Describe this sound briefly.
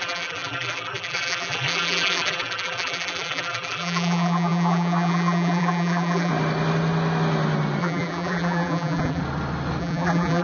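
Buick 3.3-litre (204 cu in) V6 engine revved by hand at the throttle in a series of short blips, each climbing and falling back to idle.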